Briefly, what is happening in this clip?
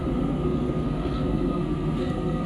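Airbus A320 cabin noise while taxiing: the engines and air conditioning make a steady rumble with a few hums, heard from inside the cabin by the wing.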